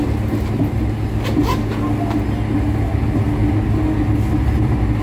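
Steady low mechanical rumble and hum, with a few light clicks about one and a half seconds in.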